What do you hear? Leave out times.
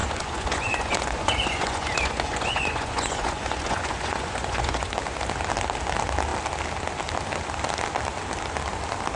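Steady rain falling, with many individual drops tapping close by.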